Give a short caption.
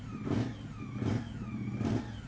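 Moto Guzzi V100 Stelvio's 1042 cc V-twin running through a Mistral Avion X aftermarket silencer. It idles steadily.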